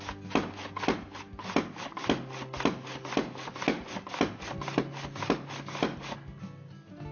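Carrot being julienned on a Wons (원스채칼) vertical mandoline slicer: the pusher is pumped down through the blade again and again, each stroke a sharp clack as the carrot is cut. About eleven strokes, roughly two a second, stopping about six seconds in.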